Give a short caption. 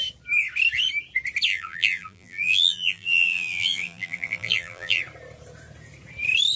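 Caged oriental magpie-robin (kacer) singing.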